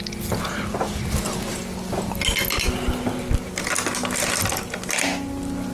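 Small hard makeup items, brushes and little containers, clinking and rattling against each other as they are handled and picked through, in three short bursts of clicks.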